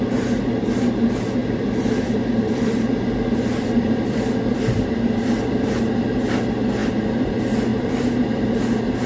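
Airbrush spraying lacquer paint in short, quickly repeated bursts of hiss, about two a second, as the trigger is worked on and off. A steady low hum runs underneath.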